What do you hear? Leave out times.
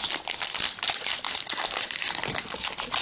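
Foil wrapper of a Pokémon trading card booster pack crinkling and tearing as it is ripped open and handled.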